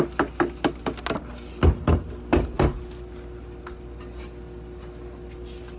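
Handling noise: a quick run of light clicks, about five a second, then four heavier knocks about one and a half seconds in, over a faint steady hum.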